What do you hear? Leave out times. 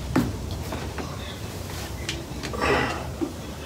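Swivel office chair turning with a person on it, nearly quiet: a few faint clicks and knocks.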